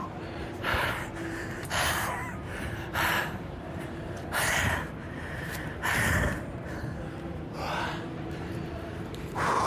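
A man panting heavily and out of breath, with rough gasping breaths about once a second or so. Two louder, deeper gasps come around the middle.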